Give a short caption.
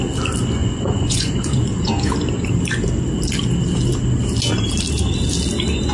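Soft chewing and wet mouth smacks of a person eating basanti pulao by hand, heard as scattered small clicks, over a faint steady high-pitched whine.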